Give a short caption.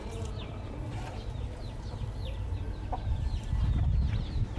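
Chickens clucking on and off, with faint high chirping and scattered small knocks.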